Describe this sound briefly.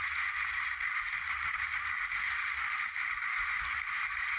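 Loud, steady hiss of cross-country skis sliding fast over snow, with a low rumble underneath.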